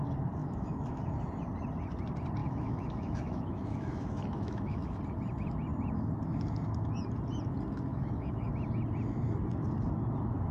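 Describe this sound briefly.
Mute swans and their cygnets feeding at the water's edge: a steady low sound of bills working in the water and at the seed, with faint high cygnet peeps now and then.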